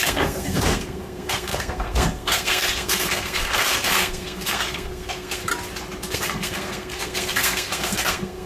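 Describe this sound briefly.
A spoon stirring thick, creamy macaroni and cheese in a pot: irregular wet squelching and scraping, with a few sharper knocks of the spoon against the pot, over a faint steady hum.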